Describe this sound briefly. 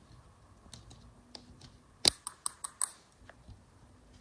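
Fingernails tapping, clicking and scratching on a hard plastic Zuru 5 Surprise Mini Fashion capsule ball while picking at its sticker seal, in scattered bursts of small clicks.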